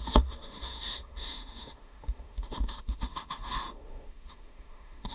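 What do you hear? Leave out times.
Handling noise of a shotgun being moved and swung, heard through a camera mounted on the gun.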